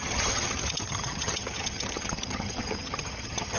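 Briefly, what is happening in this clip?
Mountain bike riding fast along a grassy dirt track: tyres rolling and tall grass swishing against the bike, with scattered clicks and rattles from the bike and wind rumbling on the microphone.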